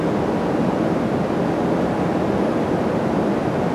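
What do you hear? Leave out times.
Steady, even rushing room noise in a church, with no distinct events.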